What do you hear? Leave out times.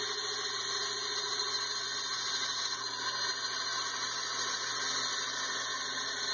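Bandsaw running steadily, its blade cutting a round disc out of the bottom of a plastic 5-gallon bucket.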